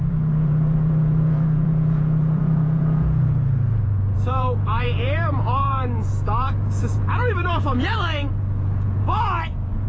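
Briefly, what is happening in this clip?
Scion FR-S's flat-four engine droning inside the cabin while driving.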